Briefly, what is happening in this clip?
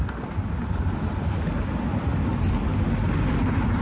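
City road traffic.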